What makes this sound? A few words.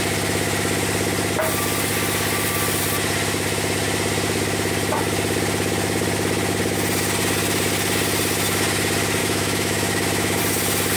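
band saw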